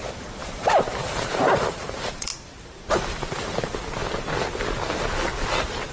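Backpack straps being cinched: webbing pulled through the buckles in two quick zipping pulls, then the sharp click of a buckle snapping shut a little later. Fainter rustles of the straps and pack follow.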